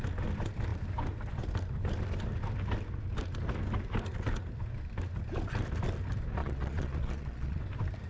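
Mountain bike ridden over rough ground: a steady low rumble of wind buffeting the microphone, with frequent clattering knocks and rattles from the bike and stones.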